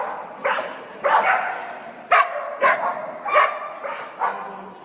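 A dog barking over and over, about seven sharp barks at roughly half-second to one-second intervals, echoing in a large indoor arena, as typical of an excited dog on an agility course.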